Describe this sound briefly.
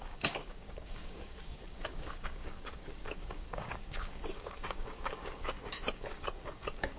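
Close-miked slurping of cream-sauced spaghetti.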